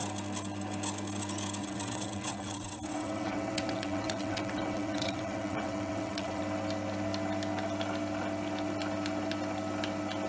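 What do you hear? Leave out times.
Hobby lathe running while a 6 mm drill bores into stainless steel rod: a faint steady motor hum with light ticking and cutting hiss.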